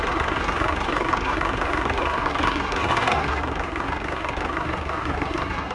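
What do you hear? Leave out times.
Tractor engine running steadily with a fast, even low chug.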